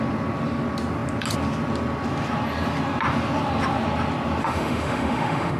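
Wooden spoon tapping against a glass mixing bowl three times while stirring cream cheese into crumbly dough, the loudest tap near the middle, over a faint steady hum.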